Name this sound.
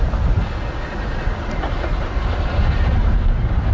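steam train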